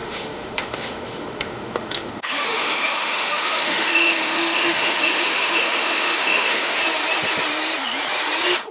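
A few light clicks and knocks, then an electric hand mixer starts about two seconds in and runs steadily, beating an egg into melted mozzarella and cream cheese. It breaks off briefly near the end and comes back at a slightly higher pitch.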